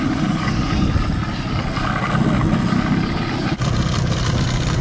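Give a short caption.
Evinrude 48 two-stroke outboard motor running steadily, with wind rumbling on the microphone.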